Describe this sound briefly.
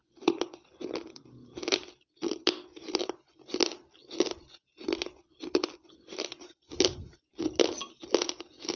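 Close-miked chewing of soaked baked-clay pieces from a wet clay piggy bank (gullak).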